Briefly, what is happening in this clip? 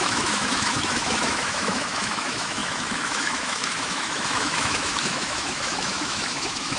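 Shallow rocky stream flowing over stones and small cascades: a steady rush and trickle of water.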